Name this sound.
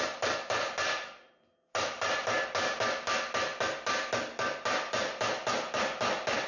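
hammer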